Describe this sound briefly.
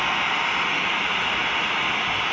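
Electric heat gun running steadily.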